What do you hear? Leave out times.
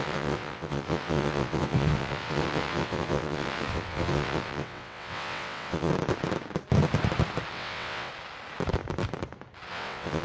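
Fireworks display: aerial shells bursting one after another with hardly a break, so the reports run together into a continuous rumble and crackle.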